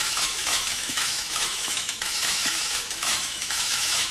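Many camera shutters clicking rapidly and overlapping into a continuous crackle, as a crowd of press photographers fires away at once.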